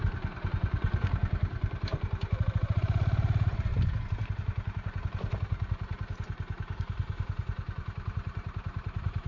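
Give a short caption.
Motorcycle engine running at low speed on a rough rocky trail, its exhaust pulsing evenly.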